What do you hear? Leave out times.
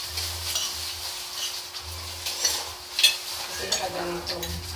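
Eating at a table: cutlery and dishes clinking.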